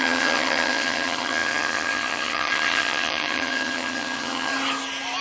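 Corded electric leaf blower running steadily, with a constant hum and a high whine over the rush of air.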